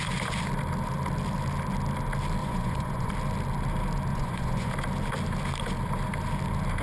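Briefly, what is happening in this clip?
Jeep Wrangler engine and drivetrain running as a low, steady drone while driving over a snow-covered road, picked up by a camera mounted outside on the hood, with wind noise over it. A few short bursts of noise break through.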